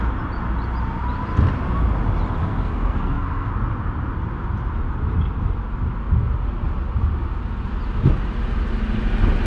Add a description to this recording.
A different bin collection with better and more varied noises. The mics are about 3 metres from the truck as it passes by heading down the street.